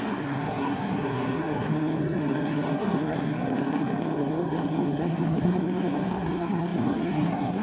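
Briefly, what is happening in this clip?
A pack of Strictly Stock dirt-track stock cars racing, several engines running hard at once. Their overlapping engine notes rise and fall as the cars accelerate and lift for the turns.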